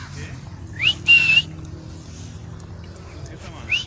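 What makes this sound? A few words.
parakeet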